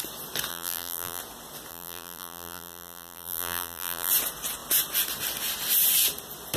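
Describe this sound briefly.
Stiff card sleeves and glossy prints from a vinyl box set being handled: intermittent rustling and sliding of card, with a few sharp clicks and taps.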